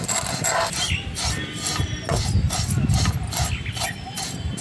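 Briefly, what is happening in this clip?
Steel spoon stirring and scraping vermicelli as it roasts in oil in a non-stick pan: irregular scrapes and rustles.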